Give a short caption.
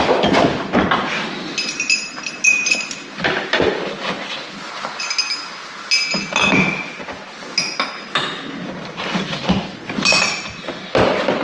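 Metal hand tools clinking and clattering in an open tool chest drawer as they are rummaged through: an irregular string of sharp clinks, some with a brief metallic ring.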